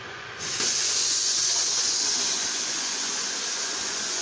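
Kitchen mixer tap turned on about half a second in, water then running hard into a stainless-steel sink with a steady hiss, loudest just after it starts.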